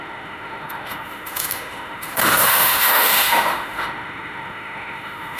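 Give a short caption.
Sheet metal being handled on the bench.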